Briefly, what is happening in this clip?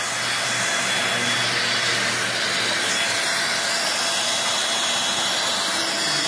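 Handheld hair dryer blowing steadily, a rush of air with a thin whine, heating a vinyl decal to soften its adhesive.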